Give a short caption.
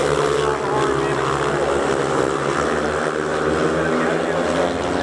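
Four speedway solo bikes racing, their 500 cc single-cylinder methanol engines running hard.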